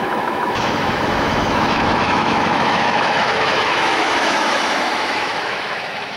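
A British Rail Class 47 diesel locomotive (47626) running light, passing at speed with its Sulzer diesel engine running. The sound swells to its loudest about two to three seconds in, then fades steadily as the locomotive draws away. Just before, briefly, the tail of a previous train clicks over the rail joints.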